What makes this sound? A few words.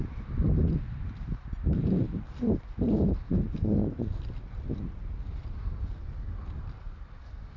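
footsteps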